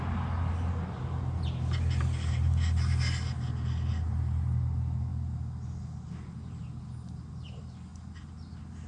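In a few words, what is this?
dog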